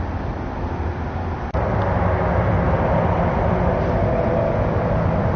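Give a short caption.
Steady rumbling background noise with a low hum inside a large metal storage building.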